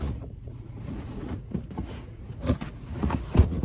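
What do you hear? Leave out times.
Cardboard boxes and plastic bags being shifted and rummaged inside a dumpster, with rustling and scraping.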